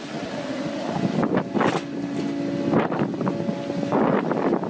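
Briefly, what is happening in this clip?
Fishing vessel's deck machinery running with a steady hum, overlaid by irregular clanks and rattles of net-handling gear, with wind buffeting the microphone.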